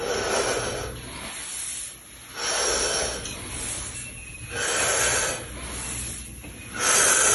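A man breathing hard through weighted squat repetitions: four forceful exhalations about two seconds apart, the last the loudest.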